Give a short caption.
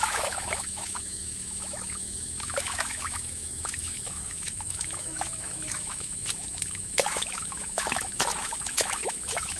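Hands splashing and sloshing through shallow muddy water, groping for fish, with irregular splashes and trickles of dripping water.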